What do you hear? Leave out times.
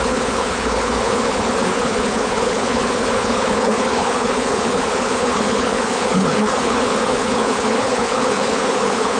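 A honeybee swarm buzzing as it settles into a hive box: a steady, dense hum of many bees in flight.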